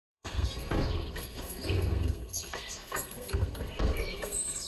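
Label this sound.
birds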